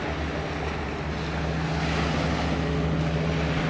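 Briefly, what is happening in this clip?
Waves washing in.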